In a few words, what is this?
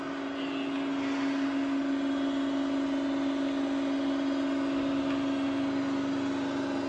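cylindrical grinder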